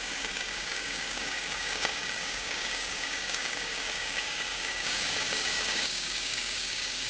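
Beef cubes browning in olive oil in a hot cast iron pot, sizzling steadily and growing a little louder for about a second just past the middle.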